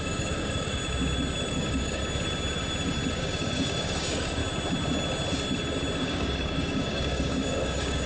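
Passenger train coaches rolling past a level crossing: a steady rumble of steel wheels on the rails with an uneven clatter, over a steady high tone.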